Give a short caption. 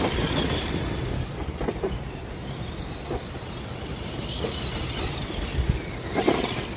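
Tamiya Konghead RC truck driving, its electric motor and gearbox whine swelling and fading in several bursts as it speeds up and slows. Scattered clicks and rattles run under the whine.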